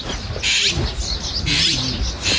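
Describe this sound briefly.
Small birds chirping, faint.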